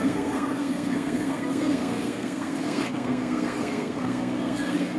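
Busy market crowd noise: scattered voices and chatter over a continuous low hum.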